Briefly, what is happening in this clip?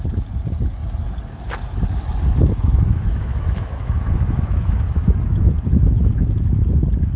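Small garden fountain trickling and splashing, with a heavy low rumble that comes and goes over it.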